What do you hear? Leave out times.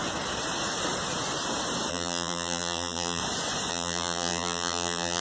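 A waterfall in flood after hurricane rains, pouring with a loud, steady rush of noise.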